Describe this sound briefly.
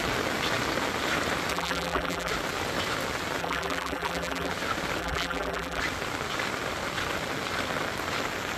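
Steady rain falling on a wet asphalt road and roadside plants: a dense, even patter of drops.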